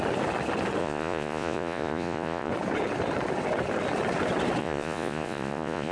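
Steady ride noise of a golf cart driving along a paved road, a constant rumble mixed with wind buffeting the microphone.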